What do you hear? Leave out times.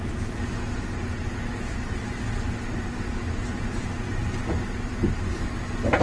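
A steady low background hum.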